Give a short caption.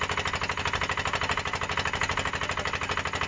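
Small fishing boat's engine running steadily under way, a rapid, even knocking beat that holds constant throughout.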